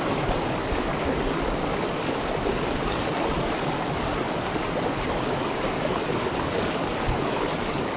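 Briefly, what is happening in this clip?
Rocky river rapids, water rushing steadily over boulders into a pool, a continuous even rush with no change.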